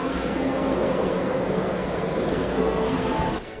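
A steady motor hum, several low tones held level, that cuts off suddenly near the end.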